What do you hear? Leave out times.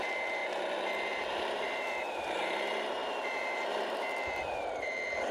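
1/14-scale RC Mercedes-Benz Arocs 8x8 dump truck reversing with a trailer: its sound module gives a steady, regular reversing beep over a motor sound that rises and falls in pitch again and again as it manoeuvres.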